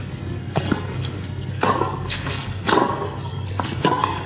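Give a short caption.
Tennis rally.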